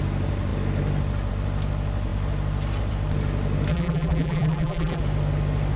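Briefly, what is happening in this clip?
1955 Ferguson TO35 tractor's gasoline engine running steadily at a low, even speed.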